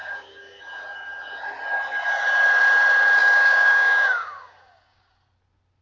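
Dirt Devil 500 hand vacuum's motor running with a steady whine over the rush of air, getting louder about two seconds in as it is lifted off the carpet. A little past four seconds in it is switched off, and the whine falls away as the motor spins down.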